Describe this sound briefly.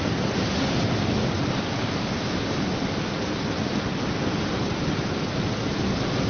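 Steady rain falling on the water of a swimming pool, an even hiss that holds without a break.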